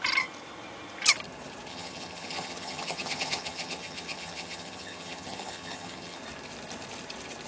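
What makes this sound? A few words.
lathe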